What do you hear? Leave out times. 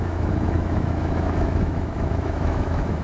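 BMW R1150GS sidecar rig's boxer twin running at a steady road speed up a gravel road, a constant low drone, with wind rushing over the microphone and a few faint knocks.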